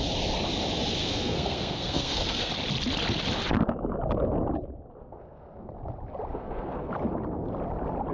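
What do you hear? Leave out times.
Rushing surf and wind noise on a surfer's POV camera, a loud steady hiss of water and wind.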